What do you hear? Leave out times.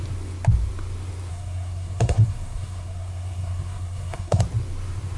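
A handful of separate computer mouse clicks, some in quick pairs, over a steady low electrical hum.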